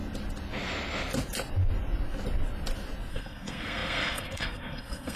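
Plastic pieces of a Meffert's Megaminx being fitted back into the puzzle by hand, with a few sharp scattered clicks and soft rubbing of plastic on plastic.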